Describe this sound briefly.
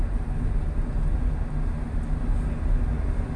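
Steady low rumble of road and engine noise heard from inside a moving car at highway speed, with a tour bus running alongside.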